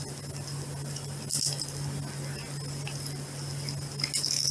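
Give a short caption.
A cat playing with a crow feather held in a hand, batting and biting at it: scattered small clicks and soft rustles.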